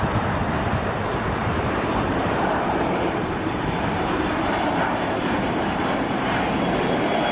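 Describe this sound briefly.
Jet engine noise of a twin-engine airliner climbing away after takeoff: a loud, steady rush.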